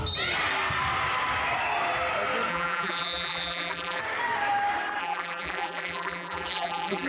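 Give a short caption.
A volleyball being hit and bouncing on a hardwood gym floor, heard as repeated dull thuds, mixed with the calls and chatter of players and spectators echoing in a large gymnasium.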